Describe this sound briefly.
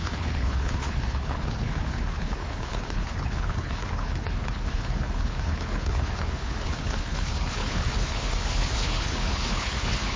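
Rainy city street: a steady hiss of rain and tyres on wet pavement over a heavy low rumble, swelling louder a few times as vehicles pass.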